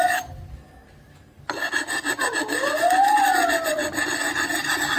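Lansky sharpening puck, coarse side, rubbed in quick strokes along a steel axe edge: a steady rasping scrape of stone on steel. The rasping stops for about a second and resumes suddenly. A faint whine rising and falling in pitch sounds along with it.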